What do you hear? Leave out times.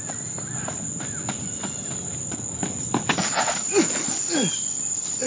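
Steady high-pitched drone of an insect chorus in summer woodland, with scattered short knocks and rustles.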